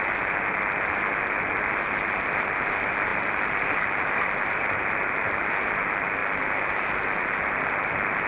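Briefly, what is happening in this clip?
Shortwave radio static from an SDR receiver in synchronous AM mode, tuned to a weak signal on 6205 kHz: a steady hiss with nothing above about 2.5 kHz.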